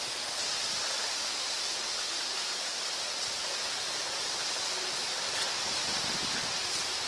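Steady hiss of background noise, with a few faint soft clicks from a puppy nibbling a cream sandwich biscuit held in a hand.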